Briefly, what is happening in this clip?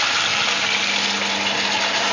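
Hot pan sizzling steadily as broth is poured over a freshly seared rolled lamb shoulder.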